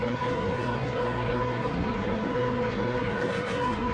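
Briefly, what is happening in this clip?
A steady machine hum with a constant pitched tone over an even rushing noise, unchanging throughout.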